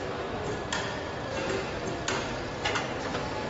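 Car assembly line ambience: a steady hum of machinery with sharp metallic clicks and taps, irregular, about one a second.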